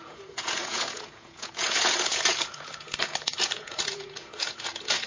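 Clear plastic bag crinkling and rustling as hands rummage through lace trims inside it, in uneven bursts, loudest about two seconds in.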